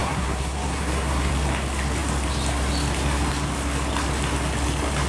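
Steady, loud drone of construction machinery running: a low engine hum and a held tone over a dense hiss. It is the construction noise that has unsettled the polar bears all morning.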